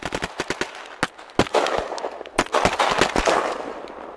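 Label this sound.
machine gun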